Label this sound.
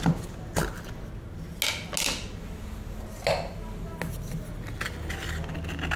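clay stirring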